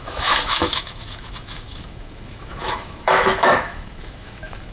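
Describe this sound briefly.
Chunky aroid potting mix pouring and rattling out of a bent aluminium foil pan into a planter, in uneven spills, with the foil crinkling.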